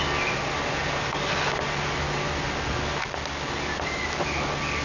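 Handling noise from a hand-held camera and lens setup being moved over a bare circuit board: a few sharp clicks and taps, the loudest about three seconds in, over a steady low hum. Faint high chirps come near the start and again near the end.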